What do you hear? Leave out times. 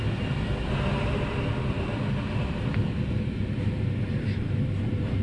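Steady low rumble of a passenger train rolling in to arrive at a station, heard from inside the carriage.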